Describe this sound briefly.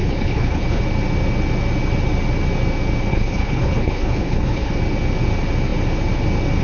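Helicopter in flight, heard from inside the cabin: a steady deep drone with a thin high whine held at one pitch.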